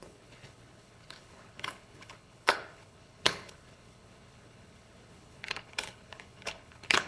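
Blu-ray discs being pressed onto the plastic centre hubs of a steelbook's disc tray, making sharp plastic clicks as they snap into place. There are two loud clicks around two and a half and three seconds in, then a quick run of clicks near the end.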